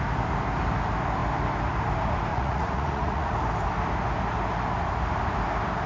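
Steady outdoor background noise of distant car traffic, with a low, uneven rumble of wind on the microphone and no distinct engine note.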